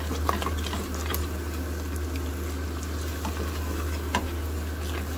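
Thick sarson ka saag being stirred with a silicone spatula in a nonstick pot, with soft squelching and scattered small pops as it simmers on low flame.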